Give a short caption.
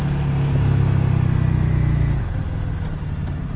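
CFMOTO Ibex 800T's parallel-twin engine through a Leo Vince slip-on exhaust with the baffle removed, accelerating hard with rising revs broken by short dips at each upshift.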